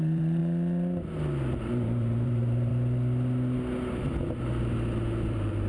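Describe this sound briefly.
BMW 135i (E82) turbocharged straight-six heard at the tailpipes through its BMW Performance exhaust while driving.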